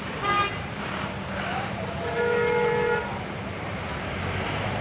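Car horns honking in stop-and-go street traffic over the low rumble of idling engines: a brief toot about half a second in, then a longer, louder horn blast held for about a second.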